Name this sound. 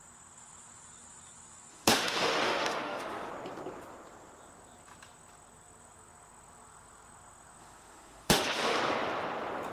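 rifle shot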